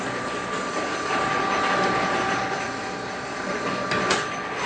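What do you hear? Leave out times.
Automatic lathe running and cutting bar stock.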